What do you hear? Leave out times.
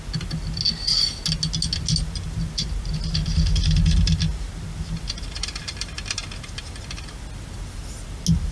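Kalibrgun Cricket air rifle being handled on the bench. A knock as it is set down.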